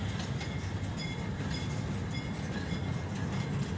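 Fairground ride train running along its track, heard from aboard: a steady low rumble with scattered light clicks from the wheels and rails.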